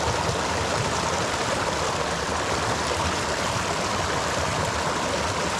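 Muddy river water rushing and splashing over rocks in shallow rapids, a steady, even rush.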